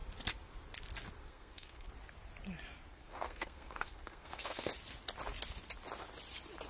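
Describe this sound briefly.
Footsteps across grass and fallen leaves.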